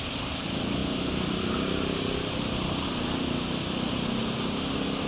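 A low, steady engine drone that comes in about a second in, over an even outdoor hiss.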